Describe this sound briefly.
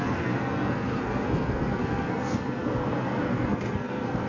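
Subway train pulling out of a station into the tunnel, heard from the cab: a steady running rumble of wheels on rail.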